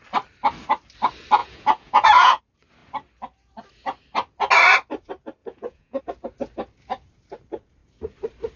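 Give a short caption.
Chickens clucking in a coop.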